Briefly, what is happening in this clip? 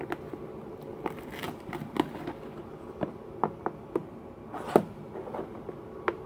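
Hands handling a thin clear plastic container and its torn paper wrapping: irregular sharp clicks and crinkles of plastic and paper.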